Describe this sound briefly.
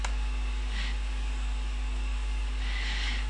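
Steady electrical hum and hiss from the recording setup.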